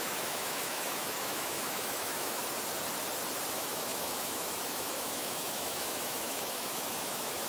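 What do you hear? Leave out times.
A waterfall and the mountain stream below it rushing over rocks: a steady, loud noise of falling and running water that does not change.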